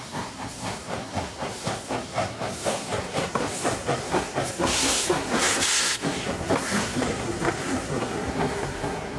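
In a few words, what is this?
steam locomotive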